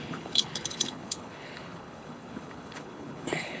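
A few light, sharp metallic clicks as a spark plug's ground electrode is bent back down by hand, then only a faint steady background hiss.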